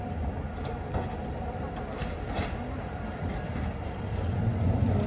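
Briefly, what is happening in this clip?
Street tram running on its rails: a few sharp clicks.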